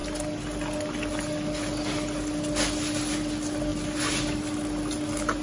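A machine motor running with a steady hum, with a few faint clicks and knocks over it.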